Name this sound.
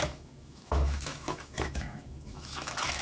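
plastic wrap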